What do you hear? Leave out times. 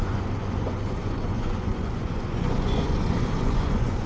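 Husqvarna motorcycle cruising in traffic: a steady, low engine rumble mixed with wind and road noise.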